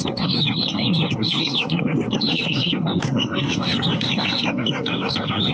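Young chickens peeping: a steady stream of short, high, falling peeps, several a second, as the chicks crowd round to feed. A single sharp click comes about three seconds in.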